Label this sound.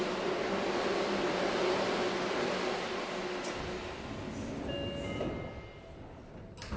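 train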